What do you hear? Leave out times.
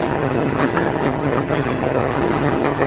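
Tokyo Metro 03 series commuter train running, heard from on board: a steady rumble with wheels clicking over rail joints.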